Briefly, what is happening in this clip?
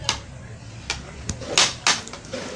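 A metal fork clinking against a plate as it spears pieces of hotcake: several sharp clinks.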